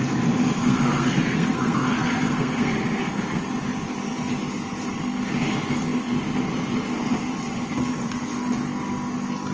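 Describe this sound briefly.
Electric soybean grinder running steadily, its motor humming as it grinds soaked soybeans fed with water into soy milk.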